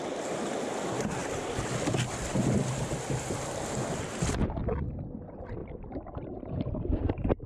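Rushing white water as a kayak runs a chute through a concrete weir, growing louder. About four and a half seconds in, the sound suddenly goes dull and muffled as the camera plunges underwater when the kayak goes over, leaving low gurgling and knocks.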